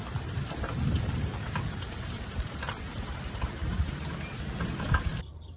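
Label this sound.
rain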